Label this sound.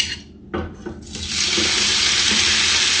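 frying meat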